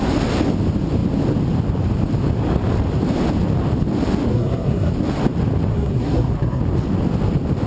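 Loud, steady wind buffeting the microphone of a GoPro mounted on a Radian model glider in flight, a low rushing rumble with no clear motor tone.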